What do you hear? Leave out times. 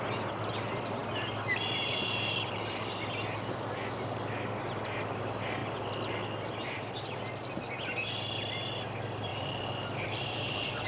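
Marsh ambience.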